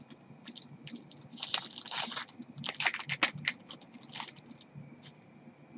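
Trading cards handled by gloved hands: quick scratchy rustles and light clicks as cards are flicked through and laid down on the desk, busiest in the middle.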